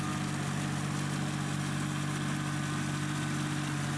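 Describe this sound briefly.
Small Kubota tractor's diesel engine running at a steady, even pitch under load while it pulls cage wheels and a harrow through a flooded rice paddy.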